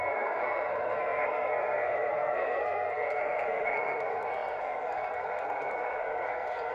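Lionel O gauge Missouri Pacific RS-11 model diesel locomotive running on three-rail track: a steady hum and rumble from the moving train.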